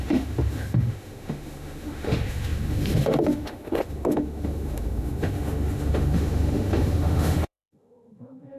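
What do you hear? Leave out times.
Bus running with a steady low rumble, overlaid by a series of sharp clicks and knocks.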